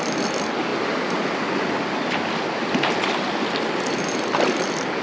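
Steady rush of creek water flowing over a shallow riffle.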